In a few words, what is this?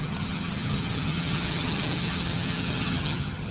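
garbage truck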